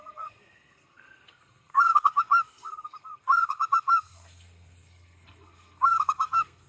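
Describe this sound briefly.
Zebra dove (perkutut) cooing.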